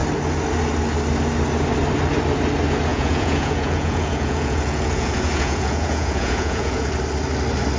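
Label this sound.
bulldozer engine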